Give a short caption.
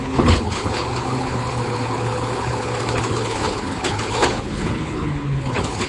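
Peterbilt 520 automated side-loader garbage truck working its lifting arm: the engine running with pitch changes as it drives the hydraulics, a whine gliding up and down, and repeated knocks and bangs as the arm grabs, lifts and dumps a recycling cart.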